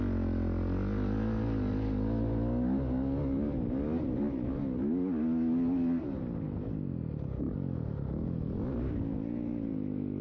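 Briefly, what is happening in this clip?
Dirt bike engine under throttle, its pitch climbing and falling as it is worked through the revs.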